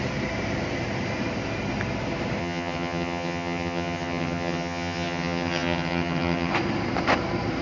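Steady machinery drone with a few faint whining tones running through it. About six to seven seconds in come a few light clicks, most likely from handling the metal assembly.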